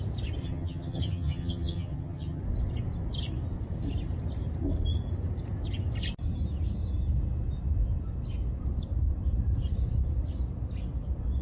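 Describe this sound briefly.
Small birds chirping in quick, high, short calls, coming in bouts with brief pauses, over a steady low rumble.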